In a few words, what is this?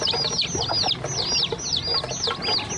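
chick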